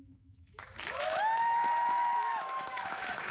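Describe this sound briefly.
An a cappella group's last held chord fading out.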